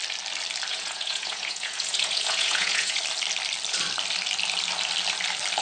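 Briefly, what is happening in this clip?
Paneer cubes deep-frying in hot oil in a kadai: a steady, crackling sizzle.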